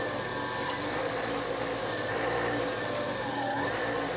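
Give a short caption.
Electric bench grinder running a wire wheel that brushes rust and paint off a steel Pulaski axe head.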